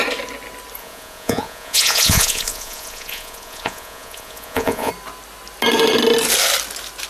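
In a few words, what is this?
blender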